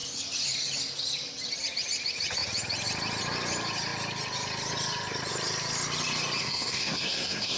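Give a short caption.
A high, fast-pulsing trill of calling insects or birds runs on behind the scene.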